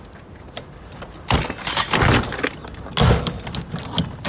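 Sharp clunks and rattles of a uPVC front door's lever handle and door being forced, starting about one and a half seconds in, with three loud knocks and a few lighter clicks after. The standard handle gives no resistance.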